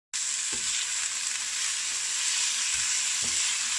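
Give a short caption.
Lotus root strips and garlic sizzling in oil in a nonstick wok as they are stirred with a silicone spatula, with a few soft knocks of the spatula against the pan.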